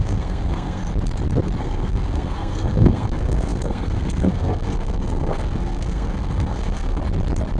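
Suzuki motorcycle engine running while riding at road speed, under a steady rumble of wind on the microphone.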